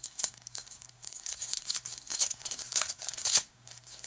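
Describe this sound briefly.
Foil wrapper of a Bowman YoungStars hockey card pack crinkling and tearing as it is opened, a run of quick crackles.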